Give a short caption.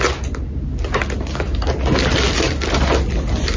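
Handling noise.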